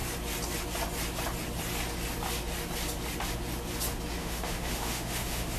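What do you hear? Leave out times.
Handheld whiteboard eraser wiping a whiteboard clean: a faint, quick series of rubbing strokes.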